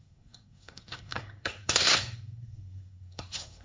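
Protective plastic film being peeled off a new smartphone, crackling and crinkling in short bursts, loudest about one and a half seconds in.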